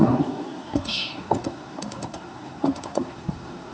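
Scattered clicks of a computer mouse and keyboard keys, about ten in all, coming irregularly.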